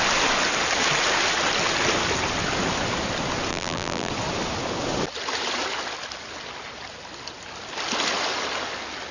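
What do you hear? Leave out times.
Sea waves washing onto a beach.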